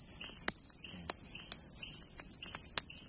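Night insects trilling steadily, with a short chirp repeating about every half second, over a campfire of dry twigs and branches crackling with sharp pops, the loudest about half a second in and again near the end.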